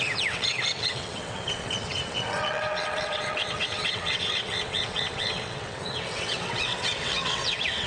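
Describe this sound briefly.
Common mynas chirping and calling in a rapid, dense chatter while fighting on the ground.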